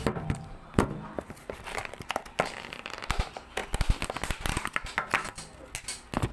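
Close rustling and crinkling with many sharp clicks and knocks, the loudest a little past the middle: things being handled right next to the microphone.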